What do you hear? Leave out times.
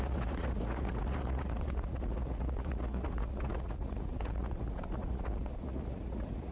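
Royal Enfield Thunderbird 350's single-cylinder engine running steadily while riding, mixed with road and wind noise on a handlebar-mounted phone.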